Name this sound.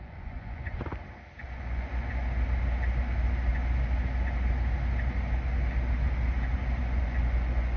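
HVAC blower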